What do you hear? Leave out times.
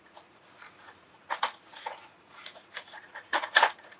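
Small plastic board-game figures and their packaging being handled.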